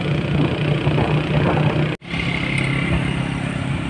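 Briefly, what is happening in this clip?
Heavy MAN truck's diesel engine running at a low, steady pace while it hauls a multi-axle low trailer, with irregular clicks and knocks over the hum.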